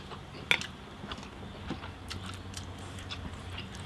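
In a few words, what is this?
eating noodles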